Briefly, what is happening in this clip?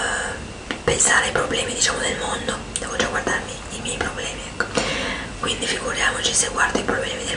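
A woman whispering in Italian, close to the microphone in ASMR style, talking steadily with crisp hissing s-sounds.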